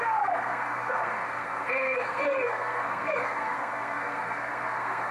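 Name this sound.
voice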